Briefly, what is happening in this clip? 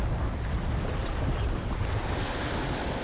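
Ocean surf washing in steadily, with wind buffeting the microphone in a low, fluttering rumble.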